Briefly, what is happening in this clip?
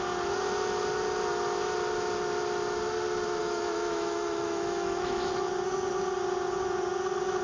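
Quadcopter's electric motors and propellers droning steadily, heard close from the onboard camera, with a thin steady high whine above.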